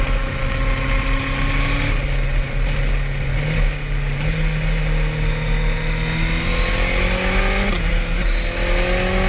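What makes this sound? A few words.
motorcycle exhaust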